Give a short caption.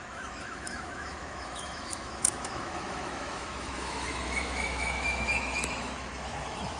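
Birds calling.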